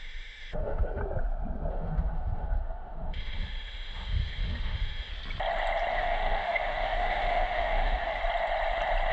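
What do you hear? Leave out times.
Muffled underwater water noise and gurgling picked up by cameras submerged while spearfishing.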